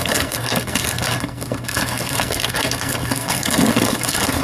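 Plastic packaging being handled and crinkling: a continuous run of small, soft crackles.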